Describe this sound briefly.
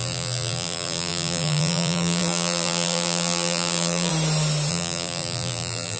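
A 500 W, 48 V DC CNC spindle motor running free in reverse: a steady high whine over a low hum.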